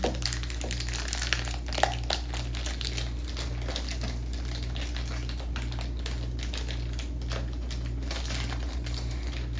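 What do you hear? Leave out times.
Plastic packaging crinkling and rustling in irregular bursts as small kit parts are handled and a packet is picked at with the fingers.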